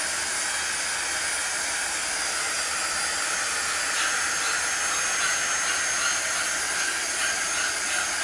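Heat embossing wand running steadily, its small fan blowing hot air across wet poured acrylic paint to pop surface bubbles and bring up cells.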